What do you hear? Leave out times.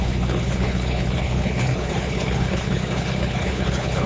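John Deere 3010 tractor engine running close up.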